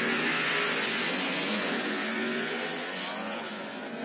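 Yamaha Exciter 150 motorcycle engines running loud and being revved, the pitch rising and falling several times, with a rough, noisy exhaust note.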